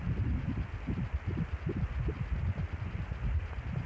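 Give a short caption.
Ultrasound machine's pulsed-wave Doppler audio: a fast, pulsing whoosh from the unborn baby's heartbeat and blood flow.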